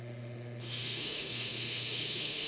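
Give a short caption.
Sandpaper hissing against a wooden lid spinning on a wood lathe, over the steady hum of the lathe motor.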